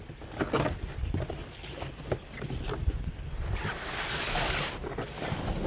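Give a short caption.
Large cardboard box being torn open and handled on a sheet-metal truck hood.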